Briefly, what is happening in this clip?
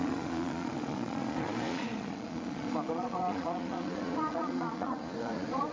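Student formula race car engine revving, its pitch climbing and dropping again and again.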